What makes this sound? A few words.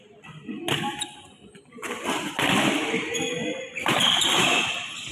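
badminton shuttlecock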